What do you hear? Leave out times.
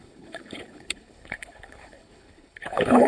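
Seawater moving around a GoPro camera. At the surface there is a faint steady wash of water.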